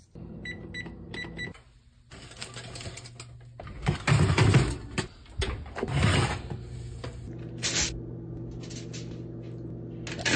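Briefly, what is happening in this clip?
Kitchen handling sounds.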